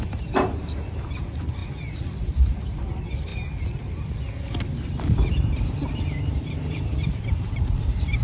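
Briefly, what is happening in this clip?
A horse grazing, with scattered crisp tearing and crunching as it pulls and chews grass, over a steady low wind rumble and a thin high-pitched whine.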